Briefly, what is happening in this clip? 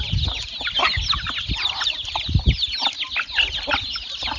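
Chickens clucking and calling, with a dense high-pitched chatter of many small calls throughout.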